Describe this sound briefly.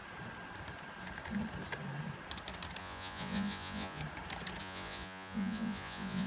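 Typing on a computer keyboard: two runs of quick keystrokes.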